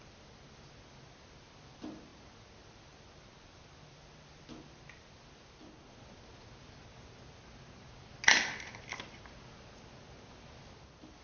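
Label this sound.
mouse trap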